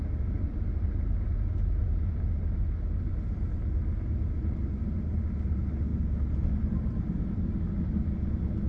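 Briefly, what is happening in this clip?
Steady low rumble of an InterCity passenger coach running at speed, heard from inside the carriage: wheel and track noise carried through the body of the coach.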